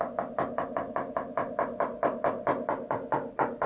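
Stylus tapping rapidly on an interactive display screen as dots are drawn one after another: a steady run of short, sharp taps, about five a second.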